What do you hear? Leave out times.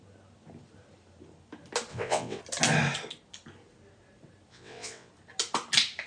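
A man shotgunning a can of beer.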